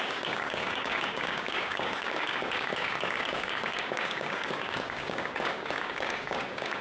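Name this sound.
applause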